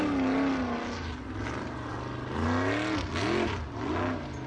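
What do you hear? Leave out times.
Formula offroad buggy's engine revving hard under load as it climbs a steep loose slope with its wheels spinning.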